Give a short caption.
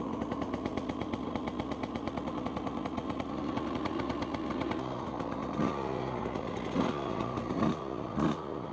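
1987 Suzuki RM125's single-cylinder two-stroke engine running steadily under the rider.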